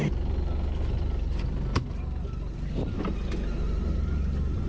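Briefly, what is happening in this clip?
An electric fishing reel's motor winds with a steady whine.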